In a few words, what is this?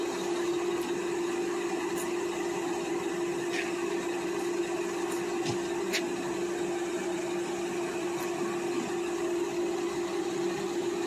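machine hum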